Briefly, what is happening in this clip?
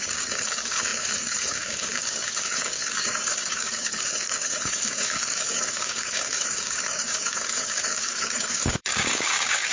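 Water pouring steadily from a fountain trough's pipe outlet and splashing onto the rock below.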